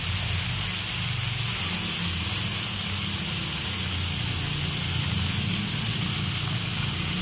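Chicken breasts sizzling steadily in hot oil in a cast-iron skillet, with a low steady rumble underneath.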